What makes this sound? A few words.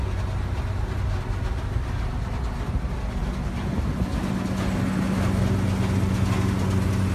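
combine harvester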